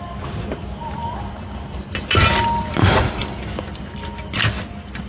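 Hand-handling noise from a CRT TV's base board and its wiring: a few short clicks and rattles about two and three seconds in, and one sharp click near the end, the loudest.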